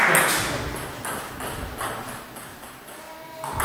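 Table tennis ball clicking: a few light, scattered clicks, then sharper ball hits as a rally starts near the end.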